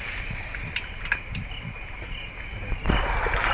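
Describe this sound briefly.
Water sloshing and splashing as people wade through a shallow creek.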